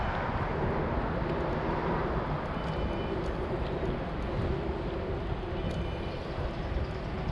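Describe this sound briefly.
Outdoor city street ambience.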